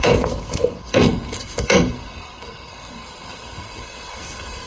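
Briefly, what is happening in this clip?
A cooking utensil knocking against a pot.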